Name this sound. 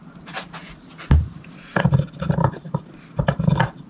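wooden strips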